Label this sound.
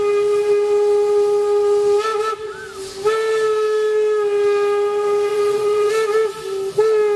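steam whistle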